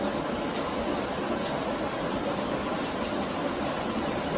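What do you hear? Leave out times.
Traditional water-powered stone mill running: a steady, even rumble of the turning millstone grinding grain, driven by water striking the wheel below.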